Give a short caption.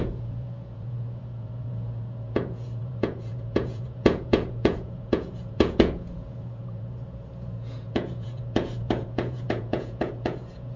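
White chalk writing on a green chalkboard: sharp taps and short scrapes in quick clusters as each stroke goes down, with brief pauses between characters.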